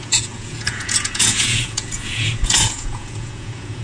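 A circuit board being handled and turned over by hand: faint rubbing with two light clicks, about one and a half seconds in and a louder one near three seconds, over a low steady hum.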